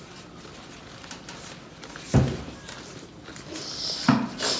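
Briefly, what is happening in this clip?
A spoon stirring a sticky homemade slime mix of glue and contact-lens solution in a small plastic dish: faint scraping and handling noises.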